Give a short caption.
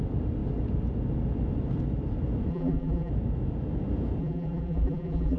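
Steady cabin noise of an Airbus A320-232 in descent, heard from a window seat beside the wing: a deep, even rush of airflow and its IAE V2500 engine, with a faint steady high whine.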